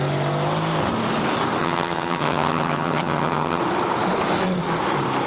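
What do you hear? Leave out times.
Porsche 718 Cayman GT4 RS's 4.0-litre naturally aspirated flat-six accelerating hard. The revs climb and drop back several times in quick succession through upshifts, after a lower, steadier stretch of engine sound with a brief rushing pass-by.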